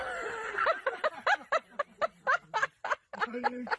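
A person laughing hard, a rapid run of short breathy 'ha' bursts, about three or four a second.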